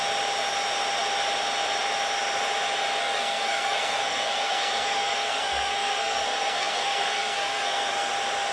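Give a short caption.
Aircraft engines running at a steady setting: a constant high whine over a loud, even rush.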